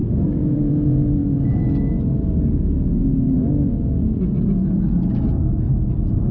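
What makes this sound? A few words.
car engine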